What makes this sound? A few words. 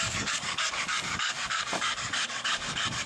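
dog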